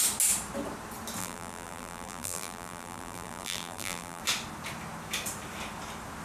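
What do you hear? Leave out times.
Small kitchen clicks and clinks of measuring spoons and bottles handled over a glass measuring cup while vanilla extract and vinegar are measured in: a handful of sharp ticks.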